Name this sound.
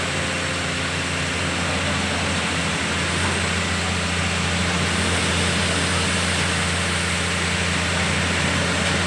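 excavator engine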